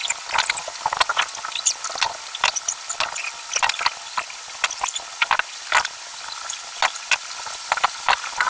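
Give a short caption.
Irregular light clicks and taps from the black rods of a bird-cage frame being handled and fitted by hand.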